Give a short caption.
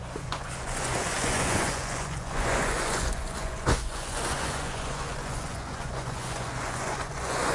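Plastic rustling and crinkling in repeated swells, with sharp crackles and knocks, as plastic-wrapped clothing packs are pulled out of a black plastic liner inside a sack bale. A steady low hum runs underneath.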